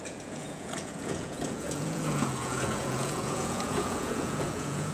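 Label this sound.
vehicle engine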